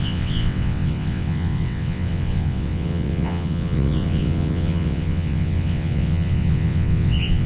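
Outdoor ambience with a steady high insect drone, a few short bird chirps, and a low engine hum that grows louder in the second half, like a vehicle drawing near.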